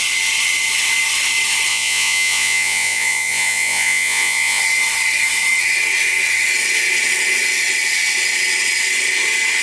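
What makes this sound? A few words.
table saw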